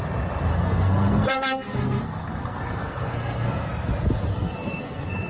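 A lorry's horn giving one short blast about one and a half seconds in, over the low, steady running of lorry engines pulling away. A dull thump comes later.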